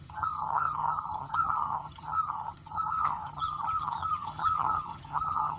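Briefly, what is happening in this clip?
Zebra doves (perkutut) cooing.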